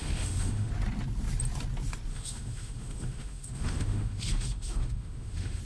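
Interior sound of a Honda 4x4 driving slowly on a snow-covered road: a steady low rumble of engine and tyres, with a few short clicks and knocks.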